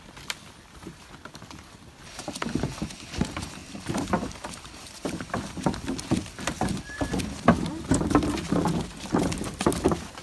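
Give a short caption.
Footsteps on a wooden plank boardwalk.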